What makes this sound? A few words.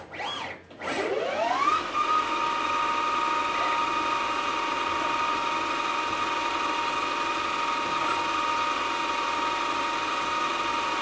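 lathe spindle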